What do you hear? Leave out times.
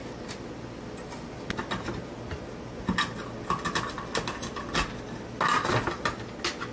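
Small electric food processor: plastic clicks and knocks as its lid and feed chute are fitted.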